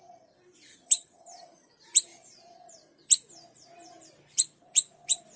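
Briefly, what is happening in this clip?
Caged siri-siri kecil songbird singing hard.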